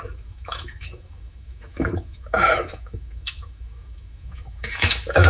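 A man drinking from a plastic shaker bottle, with a few soft gulps a couple of seconds apart. A short, much louder noise comes near the end.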